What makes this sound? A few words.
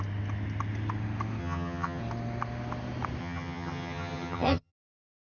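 horse hooves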